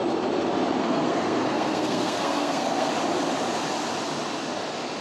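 Jet aircraft engine noise at an airport: a steady rumble that swells slightly about half a second in and then slowly fades.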